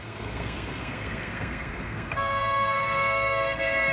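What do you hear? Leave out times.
A car going by on the street.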